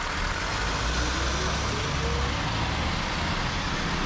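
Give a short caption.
Garbage truck running with a steady low rumble.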